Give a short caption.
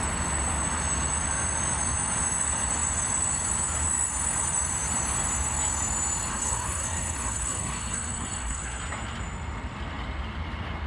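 Freight train of bogie hopper wagons rolling steadily past at close range: a continuous rumble of wheels on rails.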